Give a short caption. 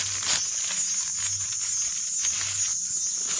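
Dry leaf litter and grass rustling and crackling as gloved hands work at the forest floor, cutting small mushrooms free with a knife: a run of short, scattered clicks and crackles.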